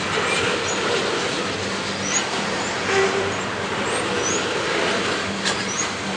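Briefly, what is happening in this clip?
Freight train of tank cars rolling past close by: steady wheel-on-rail rumble and clatter, with a few sharper knocks.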